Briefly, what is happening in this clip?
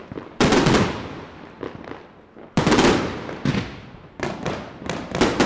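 Consumer fireworks going off.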